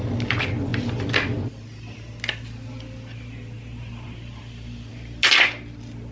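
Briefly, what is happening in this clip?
Handling noise from a smartphone and its plastic screen-protector film: scattered light clicks and taps.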